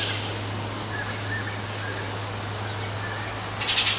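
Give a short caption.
Calls of an unseen wild animal.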